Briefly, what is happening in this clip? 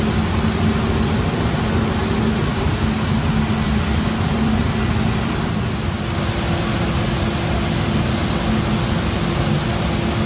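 Northwood TA125MT 3-axis CNC router running: steady machine noise over a low hum.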